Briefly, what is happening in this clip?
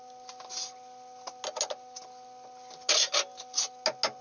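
Metal-on-metal clinks as a four-jaw chuck is seated on a lathe's L00 spindle nose.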